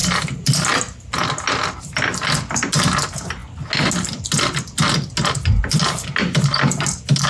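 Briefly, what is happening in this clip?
Irregular clicking and light metallic clatter from tools and parts being handled at a metal lathe, many small clicks in quick succession.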